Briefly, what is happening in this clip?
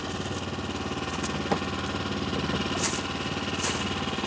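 A fishing boat's engine running steadily with a knocking beat, with a few sharp clicks and splashes as a fishing net is hauled by hand over the side.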